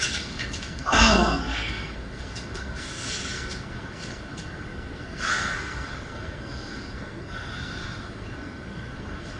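A man breathing hard while lifting dumbbells: forceful puffs of breath about every two seconds. The loudest, about half a second in, is a voiced grunt that falls in pitch.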